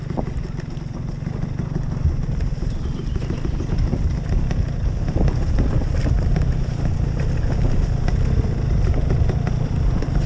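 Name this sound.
motorcycle engine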